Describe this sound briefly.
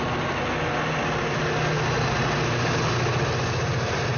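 Diesel locomotive engine of a Metra commuter train running under load as the train pulls away, a loud steady low hum with rolling rail noise.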